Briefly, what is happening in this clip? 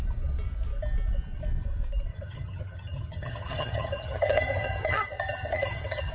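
A flock of sheep with many bells clinking and ringing, and sheep bleating.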